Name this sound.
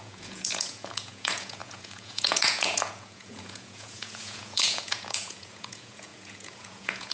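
clicks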